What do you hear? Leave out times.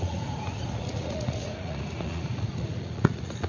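Strong wind rumbling on the microphone, with a handful of sharp clicks or pops scattered through it.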